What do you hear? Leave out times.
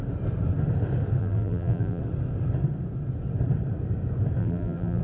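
CSX double-stack intermodal freight passing close by behind two GE ES44AC diesel locomotives.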